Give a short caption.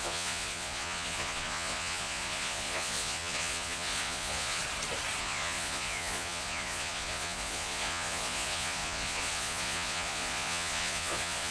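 Chicken pieces sizzling and bubbling in a thin sauce that is cooking down in a frying pan, a steady hiss that grows slightly louder. A few light knocks of a wooden spatula on the pan as the chicken is stirred.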